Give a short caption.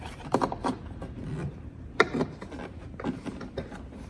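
A small hose clamp being fitted by hand onto the corrugated ventilation hose of an SOG toilet extraction kit: scattered clicks and knocks of plastic parts, a few of them sharp, amid handling noise.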